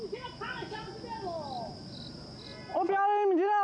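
Crickets chirring steadily in the undergrowth, with a faint voice calling in the distance. About three seconds in, a man's loud, drawn-out shouting voice cuts in over them.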